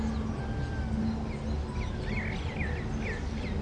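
Small birds chirping: short whistled chirps, several in quick succession past the middle. Underneath runs a faint steady low hum.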